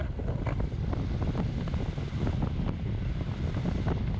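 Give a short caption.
Wind rushing over and buffeting the microphone of a pole-held action camera in paraglider flight: a loud, steady low rumble of airflow with frequent short crackles through it.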